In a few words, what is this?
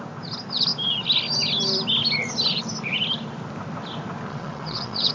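bird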